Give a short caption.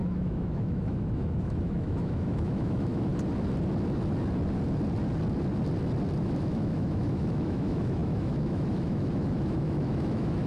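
Steady cabin noise inside a Boeing 737-800 in flight: the even rush of airflow and engines, unchanging throughout.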